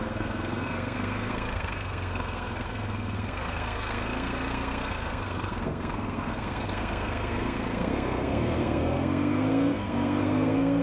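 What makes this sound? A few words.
motorcycle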